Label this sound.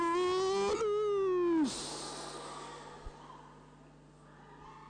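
human voice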